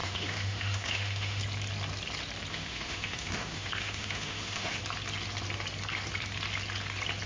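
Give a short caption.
Pieces of red snapper fish head shallow-frying in hot oil in a non-stick wok: a steady sizzle full of small pops and crackles as the fish browns. A low hum runs underneath.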